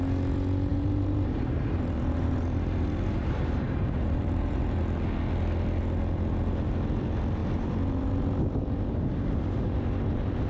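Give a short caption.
Dirt bike engine running under way with a steady rush of wind noise on the microphone; the engine pitch climbs several times as the bike accelerates.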